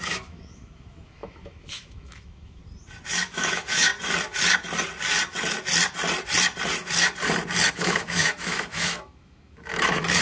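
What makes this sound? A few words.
hand saw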